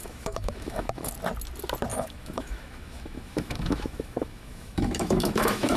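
A bunch of keys jangling, with irregular clicks and knocks throughout that grow busier and louder near the end as a house door is opened.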